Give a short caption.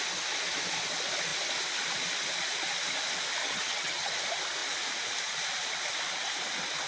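Rushing water of a rocky jungle stream, a steady hiss.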